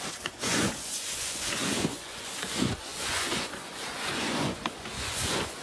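Footsteps of hiking boots in snow, walking downhill at about one step a second.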